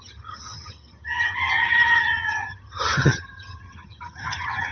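A long animal call held for about a second and a half, then a single short knock about three seconds in, and another call starting near the end.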